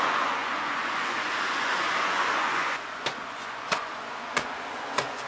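Steady hiss of street and traffic noise. It gives way abruptly to a quieter background with four footsteps of hard shoes on tiled stairs, each a sharp click about two-thirds of a second apart.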